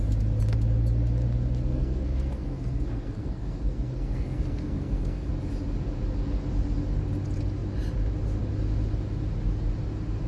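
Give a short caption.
Engine hum and road noise of a car driving on wet roads, heard from inside the cabin.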